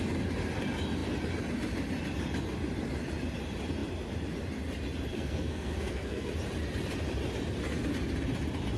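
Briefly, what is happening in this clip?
Cars of a long mixed freight train (autoracks, tank cars, centerbeam flatcars) rolling past at steady speed: a continuous rumble of steel wheels on rail with clacking over the joints.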